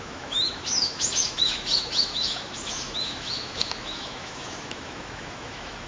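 A small songbird sings a quick run of high chirping notes, starting about half a second in and lasting about four seconds, over a steady background rush of flowing water.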